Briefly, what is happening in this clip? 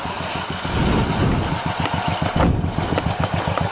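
Motorcycle engine running at low speed over a rough, stony dirt road, with knocks and rattles from the bike over the bumps.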